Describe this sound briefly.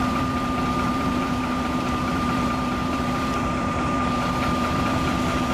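Sumitomo HA60C asphalt paver's diesel engine running steadily while paving. The drone stays at a constant pitch, with a steady high whine over it.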